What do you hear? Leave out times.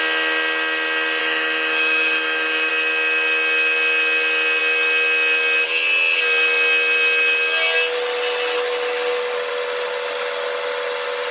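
Vertical milling machine running.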